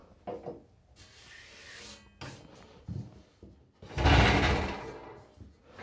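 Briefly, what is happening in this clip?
A wood-burning stove being pushed across a wooden floor: a few light knocks.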